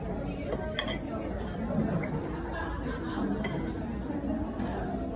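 Restaurant dining room sound: a steady background chatter of many diners, with clinks of cutlery and dishes, a sharper clink about half a second in.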